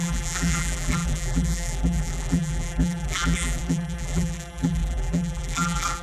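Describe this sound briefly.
Oiled stuffed radish paratha frying on a hot iron tawa with a steady sizzle.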